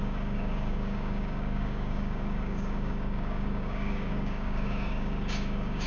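Steady low machine hum, even and unchanging, with a few brief scraping strokes near the end as paint is worked onto the canvas.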